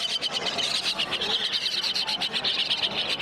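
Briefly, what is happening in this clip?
A caged flock of common mynas chattering and squawking together: a dense, rapid, high-pitched din that keeps up throughout.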